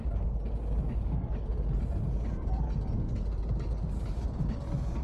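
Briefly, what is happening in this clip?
Aerosol spray paint cans in use: short bursts of spray hiss and rattling, over a steady low rumble.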